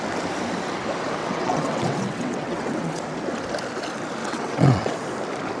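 Steady wash of water splashing and lapping around a sea kayak as it is paddled over calm sea, with a brief louder low sound about four and a half seconds in.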